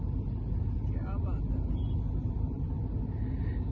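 Steady low rumble of a moving car heard from inside the cabin: engine and road noise.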